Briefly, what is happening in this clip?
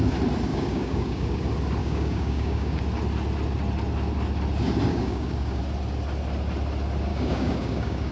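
Sonalika DI-47 RX tractor's 3200 cc engine driving a Dashmesh paddy thresher under steady load.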